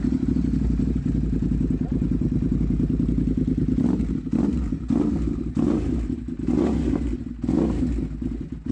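Ducati SuperSport S's 937 cc L-twin idling through a full-system Akrapovič exhaust, freshly started. From about three and a half seconds in it is revved in a series of short throttle blips.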